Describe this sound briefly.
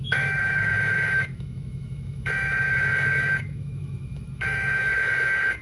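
Emergency Alert System SAME data bursts for a Required Weekly Test, played through a clock radio's speaker.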